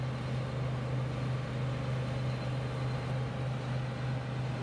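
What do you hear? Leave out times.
New Holland TX65 combine harvester working in wheat.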